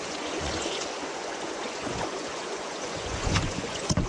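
Fast-flowing river water rushing steadily, with a few low thumps near the end.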